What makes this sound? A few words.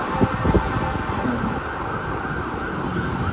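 fire engine siren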